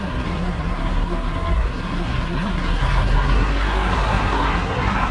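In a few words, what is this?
truck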